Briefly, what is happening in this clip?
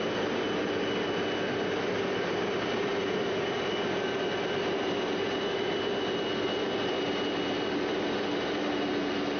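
Krone Big X V12 forage harvester's 750 hp Mercedes V12 engine running under full load while it chops corn and blows the silage into a truck. A loud, steady drone with a high, even whine over it.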